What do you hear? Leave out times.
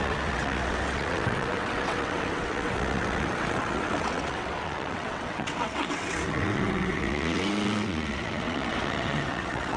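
Car engines and street traffic with steady road noise.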